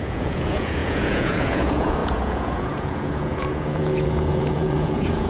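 Road traffic passing by: a steady wash of car and motorbike noise with a low rumble.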